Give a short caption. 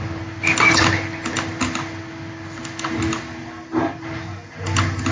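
Computer keyboard typing: faint short runs of key clicks.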